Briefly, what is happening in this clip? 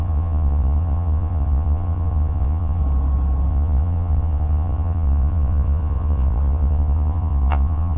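A fishing boat's engine running steadily.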